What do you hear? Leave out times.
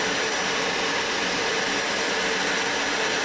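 Electric heat gun running steadily, blowing hot air to shrink heat-shrink tubing over a soldered wire splice.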